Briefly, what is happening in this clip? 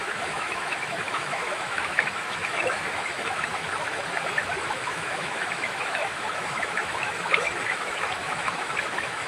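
Small waterfall splashing into a rocky pool and a shallow stream running over stones: a steady rush of water flecked with many small splashes.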